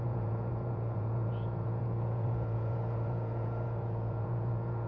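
Outboard motor on an inflatable boat running steadily under way, a constant low hum that holds the same pitch throughout.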